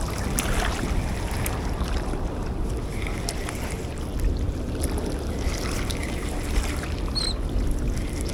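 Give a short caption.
Wind on the microphone and water moving at the shoreline: a steady, low, even noise.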